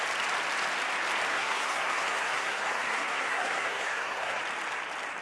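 Audience applauding, many hands clapping together, steady and then dying down near the end.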